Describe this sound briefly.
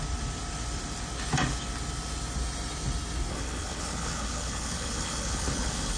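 Pork belly sizzling on a round slotted Korean barbecue grill plate, a steady hiss.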